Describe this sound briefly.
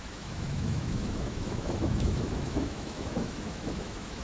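Thunderstorm: steady rain hissing.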